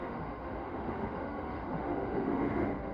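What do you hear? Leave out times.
Electric commuter train running along the line, heard from inside the front car just behind the driver's cab.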